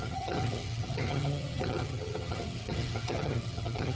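Metal spatula stirring and scraping vegetables around a hot pan in sizzling oil and soy sauce. There are irregular knocks and scrapes about twice a second, each often followed by a short metallic ring from the pan.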